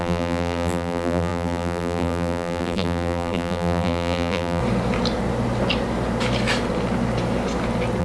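Person chewing a mouthful of food with the mouth closed, giving faint, scattered wet clicks, over a steady low background hum.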